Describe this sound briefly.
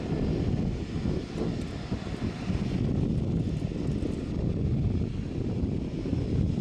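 Boeing 767-300ER airliner's jet engines running during its landing rollout on the runway.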